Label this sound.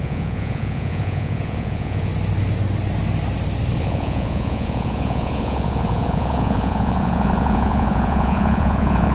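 motorboat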